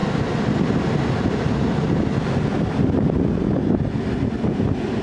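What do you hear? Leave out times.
Steady rushing roar with no clear pitch: wind buffeting the microphone over the burning of a homemade waste-oil water-heater burner.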